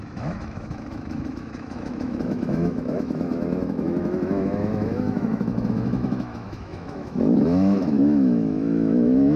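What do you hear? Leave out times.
Dirt bike engine running on a trail ride.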